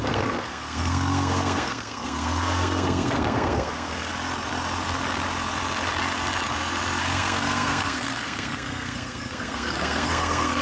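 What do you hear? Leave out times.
Off-road vehicle engine under hard riding, revving up and easing off again and again, the pitch climbing with each pull.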